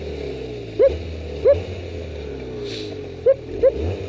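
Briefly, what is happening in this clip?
Snowmobile engine running at low, varying speed.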